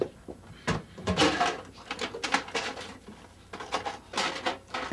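Office desk drawers being pulled open and pushed shut while their contents are rummaged through: a run of irregular knocks, rattles and rustles.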